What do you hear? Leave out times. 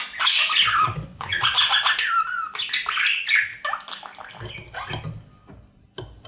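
Budgerigars calling inside a nest box: rapid chattering squawks and chirps, with low thumps from the birds moving about.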